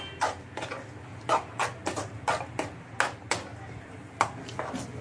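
A spoon knocking and scraping against a pan as boiled vegetables are mixed and mashed into bhaji: about a dozen irregular sharp knocks.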